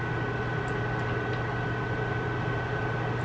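Hot cooking oil sizzling steadily around a few floured chicken pieces frying in a pan, with a few faint spattering ticks, over a steady electrical hum.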